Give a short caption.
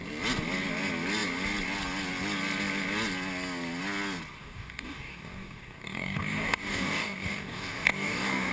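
KTM 300 EXC two-stroke dirt bike engine revving up and down over and over as the throttle is opened and closed.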